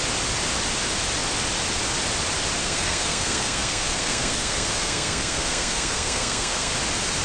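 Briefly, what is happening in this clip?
Steady, even hiss with no change in level and no other sound in it.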